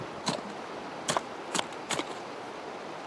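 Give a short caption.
A short parang blade chipping a hole in shore ice.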